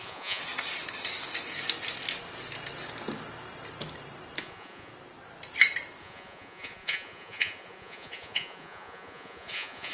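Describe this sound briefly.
Stainless steel rotary drum grater hand-cranked through cucumber, with runs of rapid metallic clicking and rasping as the drum turns. Between the runs come a few single, louder sharp metal clacks.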